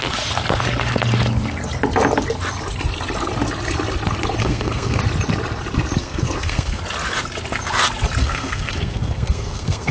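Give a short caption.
Water pouring and splashing from a homemade water ram pump into a barrel, with irregular knocks and clunks as the pump's valve fittings are worked by hand. The knocks come at uneven times rather than the steady beat of a ram pump cycling by itself: the pump will not keep going on its own.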